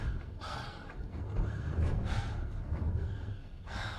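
A man breathing hard: three sharp breaths about a second and a half apart, over a low, steady rumble.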